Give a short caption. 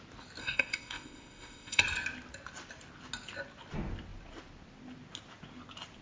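Metal spoon and fork clinking now and then against a plate, with soft chewing between. The clinks are sparse and faint.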